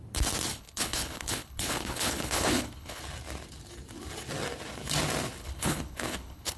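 Electric arc from a car battery fed through jumper cables, crackling and sputtering in short irregular bursts as the rod touches and lifts from thin sheet metal to lay tack welds.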